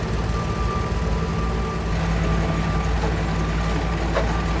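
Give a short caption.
Diesel farm tractor engine running steadily under load while towing a frame grader over loose soil, with a thin high-pitched tone coming and going over the drone.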